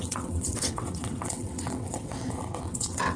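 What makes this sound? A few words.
pouring liquid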